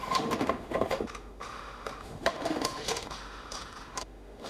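Small steel bolts and a plastic featherboard being handled and fitted together by hand: irregular clicks, taps and light metallic rattles.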